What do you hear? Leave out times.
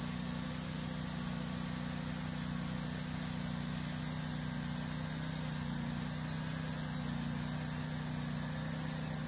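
Norwood portable bandsaw mill running at speed, its gasoline engine driving the band blade as the sawhead cuts along a log.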